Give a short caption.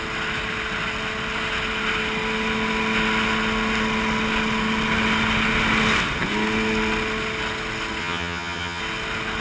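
Stand-up jet ski engine running steadily at speed over the rush of water.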